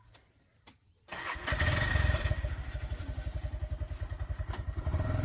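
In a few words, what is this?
auto-rickshaw engine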